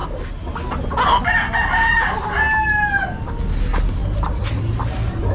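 A gamecock crowing: a drawn-out call in two held notes, from about one to three seconds in, the last note dropping slightly at its end.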